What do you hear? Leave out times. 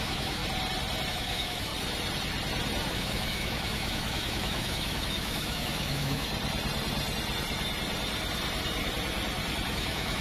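Engine-driven portable band sawmill running steadily, its blade cutting lengthwise through a heavy beam of hard acacia wood.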